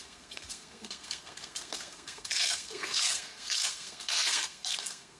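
Trowel scraping wet mortar in a metal bucket: about five rasping strokes in quick succession, starting a little before halfway.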